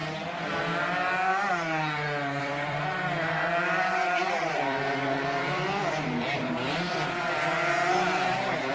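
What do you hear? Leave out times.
Motorcycle engines revving, their pitch rising and falling over and over without a break, as race bikes run along the street course.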